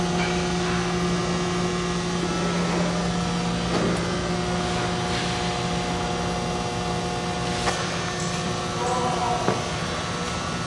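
Steady electric hum of a conveyor's 10-horsepower three-phase drive motor and gear reducer running, with a few faint clicks. The upper tones of the hum fade out and come back as it goes.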